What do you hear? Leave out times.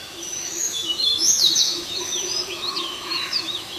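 Several small birds chirping and trilling in quick high notes.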